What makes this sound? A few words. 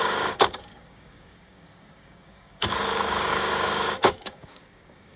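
sewing machine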